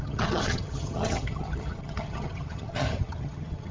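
Walrus splashing and sloshing the pool water as it swims on its back, heard as a few short splashes over a steady low hum.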